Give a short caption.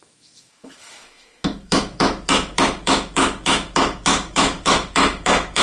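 A small mallet tapping a carved wooden stick handle, glued into a drilled hole, home into a small wooden pot lid.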